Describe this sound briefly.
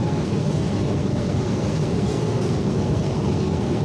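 Steady background hiss of room noise, with no distinct events.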